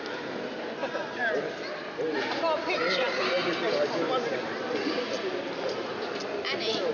The interior of Rochester Cathedral during the exhibition of the Museum of the Moon, which involves an enormous scale-model of the Moon suspended in the middle of the space. Recorded in ambisonic B Format on a Twirling 720 Lite mic and Samsung S9 android smartphone
South East, England, United Kingdom